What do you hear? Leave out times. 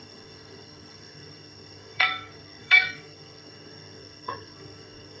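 Metal slotted skimmer clinking against a cast-iron kazan: four sharp, ringing clinks, the third one faint, over a faint steady hum.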